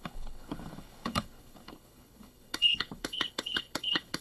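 Tactic TTX850 radio transmitter's throttle trim being stepped up: a row of short, high, evenly pitched beeps, about two to three a second, each with a small button click, starting a little past halfway. Before that, a few light clicks of handling.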